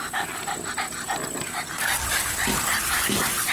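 English bulldog puppy panting in quick, even breaths. About halfway through, a louder rustling with a few low thumps comes in.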